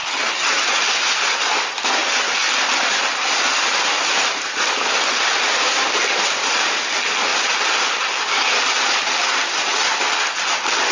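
Aluminium foil and baking paper crinkling and crackling as hands fold them and press them tightly around a meat roll, in a dense, continuous crackle.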